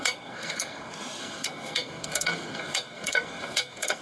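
Scattered sharp metallic clicks and taps, about ten in four seconds at irregular spacing, from hand tools being handled while working on a motorcycle engine during an oil change.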